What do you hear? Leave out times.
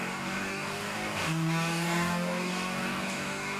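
Race touring car engine heard from inside the cockpit, pulling hard with its pitch climbing through the gears and dropping sharply at each upshift. It eases off and goes quieter under braking for slow corners a few times.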